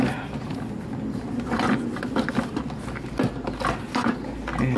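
Plastic clicks and knocks from an old Daewoong Morningcom DWR-202M pressure rice cooker as its lid-release button is pressed and its lid pushed and handled, a handful of separate knocks; the lid stays stuck shut.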